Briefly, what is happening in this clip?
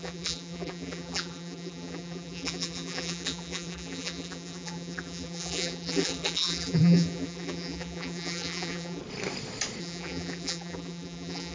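Spoon clinking against a cereal bowl in scattered, irregular clicks while cereal in milk is eaten, with chewing between spoonfuls.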